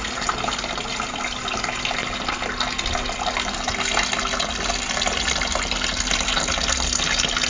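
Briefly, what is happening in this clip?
Thin stream of water from a small solar-powered fountain pump's outlet tube pouring into a shallow pebble-lined tub.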